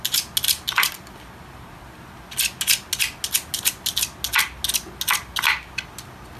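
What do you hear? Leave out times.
Wooden tiles of a dog puzzle toy clacking and knocking in their wooden frame as a toy poodle noses them.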